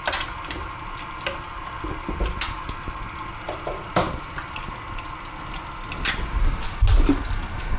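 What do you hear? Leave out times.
Plastic spatula stirring vegetables in a non-stick saucepan on a gas hob, with scattered light knocks and scrapes against the pan over a faint steady hum.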